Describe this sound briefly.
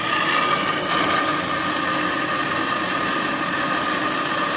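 Ellis bandsaw cutting through 1.5-inch aluminum tubing: a steady sawing sound of motor and blade on metal, its tone shifting a few times as the cut goes on.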